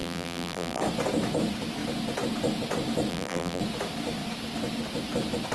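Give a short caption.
Stirling refrigeration unit: a few sharp clicks.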